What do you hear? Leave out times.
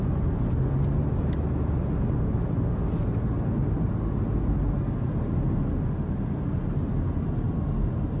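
Steady road and engine noise heard from inside a moving car.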